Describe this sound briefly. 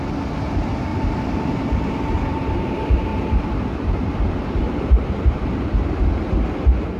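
Pesa Elf II electric multiple unit running along the platform toward and past the listener, growing steadily louder as it nears.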